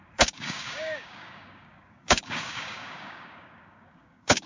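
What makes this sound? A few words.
rifle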